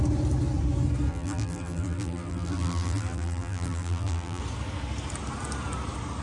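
A motor vehicle's engine running close by, loud at first and slowly fading away as it moves off.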